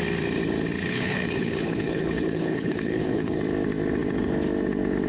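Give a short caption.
Comer C50 50cc single-cylinder two-stroke kart engine coming off the throttle.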